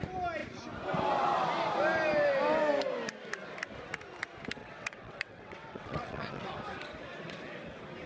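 Football crowd chanting, many voices together in a loud rising and falling shout. This breaks into rhythmic hand clapping, about three claps a second, that stops a little over halfway through, leaving general crowd noise.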